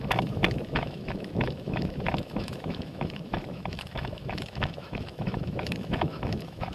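Running footsteps on dry grass and dirt, a quick run of thuds, with wind rumbling on the body-worn microphone.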